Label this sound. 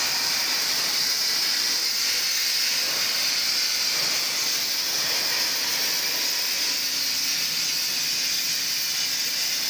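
cutting torch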